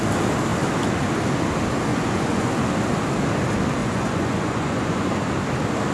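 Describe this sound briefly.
A fast-flowing, muddy river running over rapids: a steady, even rush of water.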